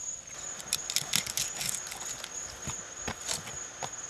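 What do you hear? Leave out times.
Insects chirring steadily at a high pitch.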